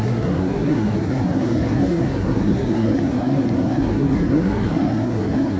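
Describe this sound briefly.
Steady engine and airflow noise in the cabin of an Airbus A319 from a seat over the wing, as the airliner comes in low over the runway to land, with a few faint clicks.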